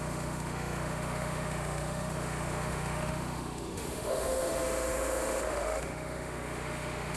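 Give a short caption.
Powerhorse pressure washer's small single-cylinder gas engine, just started and running steadily at full throttle.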